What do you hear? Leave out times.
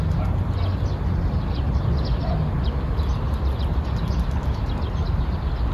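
Wind rumbling on the microphone, with a person's light footsteps on asphalt ticking along and a few faint short chirps now and then.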